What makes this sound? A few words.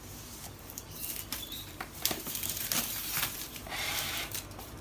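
plastic wrap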